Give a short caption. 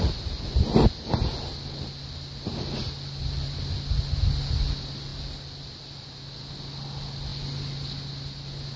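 A steady high-pitched chorus of insects at the lakeshore, with a steady low hum underneath.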